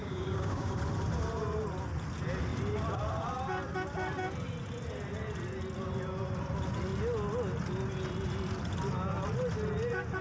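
Bus engine and road noise heard from inside the passenger cabin, a steady rumble under voices.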